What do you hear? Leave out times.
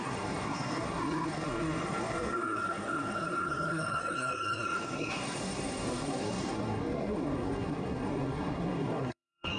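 Alstom NS-16 metro train pulling into an underground station, its motor whine falling steadily in pitch as it slows. Near the stop come steady high-pitched squeals.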